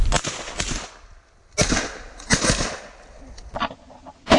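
Several shotgun shots in quick succession, sharp and spread over about three seconds, the last one the loudest, with fainter sharp cracks between them.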